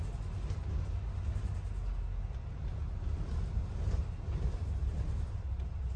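A double-decker bus driving along a street, heard from inside on the upper deck: a steady deep rumble of engine and road noise.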